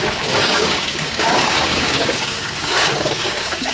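Tap water running steadily into a concrete laundry sink, with sloshing and splashing as clothes are worked by hand in the water; the splashing swells a couple of times.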